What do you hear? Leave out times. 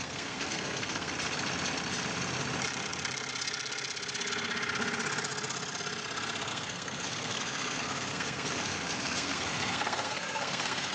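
Homemade belt-driven scroll saw with long wooden arms running, its blade stroking up and down through plywood in a steady, rapid clatter.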